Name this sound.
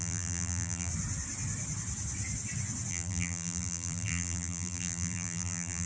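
dove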